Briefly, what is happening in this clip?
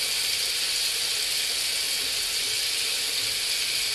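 Steady hiss of water running from a bathroom sink tap.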